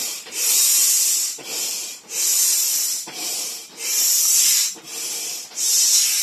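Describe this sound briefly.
Hand air pump forcing air through the valve of an inflatable vinyl tiger pool toy.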